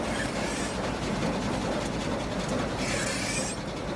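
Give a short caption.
Combine running with its 2014 New Holland grain header engaged: a loud, steady mechanical clatter from the header's drives, reel and auger turning.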